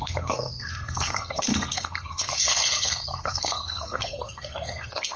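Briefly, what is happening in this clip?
Curry bubbling and sizzling in a metal karahi, a steady crackling hiss, with a few sharp clinks of a metal lid and spatula against the pan.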